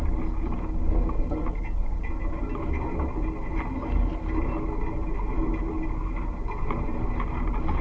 Kušnieriūnai, Lithuania, cemetery
small cemetery, fallen metallic cross, magnetic contact microphones